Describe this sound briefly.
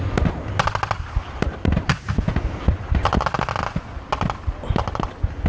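Bursts of rapid automatic gunfire from military guns.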